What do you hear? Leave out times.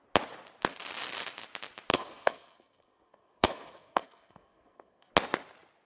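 Fireworks rockets going off.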